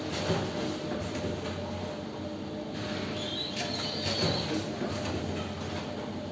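Automatic face mask making machine running: a steady mechanical hum with light clicking from its conveyors and stations, and a brief high-pitched squeal about three and a half seconds in.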